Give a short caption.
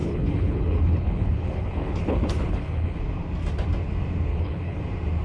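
VIRM double-deck electric train running, heard from inside the driver's cab: a steady low rumble with scattered sharp clicks.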